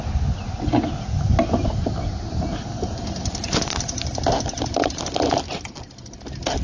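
Phone handling noise: fingers rubbing and knocking against the phone close to its microphone, a scatter of clicks and scrapes that is loudest about three and a half to five and a half seconds in, over a low rumble.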